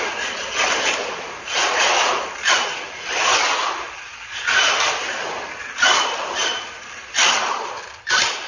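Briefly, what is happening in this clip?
Losi Mini 8ight-T electric RC truggy driving on a concrete floor: its Castle brushless motor and gears whining, rising and falling with each burst of throttle, tyres scrabbling on the concrete.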